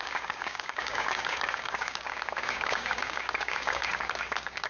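Crowd applauding, a dense patter of many hands clapping with a few sharper individual claps standing out.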